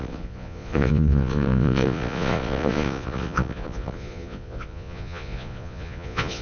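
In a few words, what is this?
kayak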